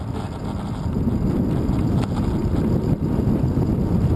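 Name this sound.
wind noise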